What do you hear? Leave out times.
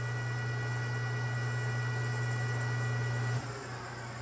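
Metal lathe running with a steady hum and high whine while facing a Remington 700 receiver.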